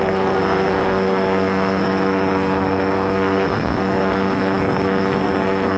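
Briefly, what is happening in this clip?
Weight-shift microlight trike's engine running at takeoff power during the climb-out, heard from aboard.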